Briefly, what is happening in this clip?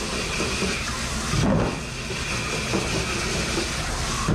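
Water from a commercial pre-rinse spray hose hissing against dishes and pans, stopping and starting several times, with dishware knocking now and then.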